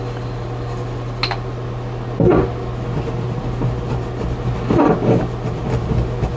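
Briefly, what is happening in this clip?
A cloth and scrubbing sponge rubbing over a silver-plated goblet, faint and irregular, with occasional sharper scrapes and light knocks as the goblet is handled. A steady low hum runs underneath.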